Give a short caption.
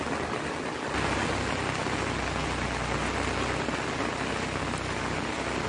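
Steady rain falling on a paved lane, grass and flooded paddy fields, an even hiss with no break.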